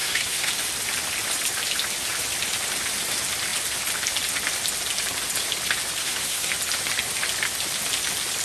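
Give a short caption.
Hail and rain falling on a patio, pool and lawn: a dense, steady patter full of sharp ticks from small hailstones striking the concrete and the patio chairs.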